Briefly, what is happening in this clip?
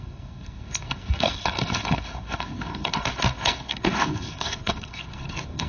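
The cardboard box and clear plastic insert of a Pokémon card special set being handled and opened: scattered clicks, taps and rustling.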